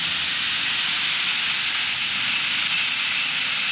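Turbocharged diesel pulling tractor running flat out under full load as it drags the sled, a steady, loud engine noise with a high turbo whine over it.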